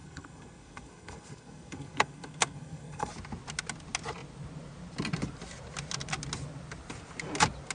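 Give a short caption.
Irregular clicks and creaks of the 2016 Ford Fusion's plastic dash trim around the factory stereo as it is pried and worked loose by hand.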